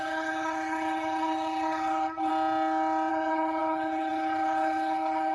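Train horn sounding a chord of several notes at a road grade crossing as the passenger train rolls through: one long blast, a brief break about two and a half seconds in, then another long blast that cuts off about five and a half seconds in, leaving the low rumble of the passing cars.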